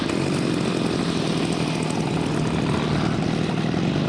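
Engine of a radio-controlled scale warbird running steadily at low throttle as the model lands and rolls along the runway, with a steady low engine note.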